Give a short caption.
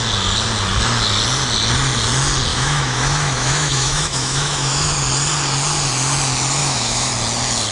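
Ford 8630 hot farm pulling tractor's diesel engine running hard under load as it drags a weight-transfer sled.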